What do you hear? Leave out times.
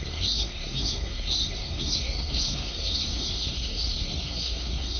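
Outdoor background: a steady low rumble throughout.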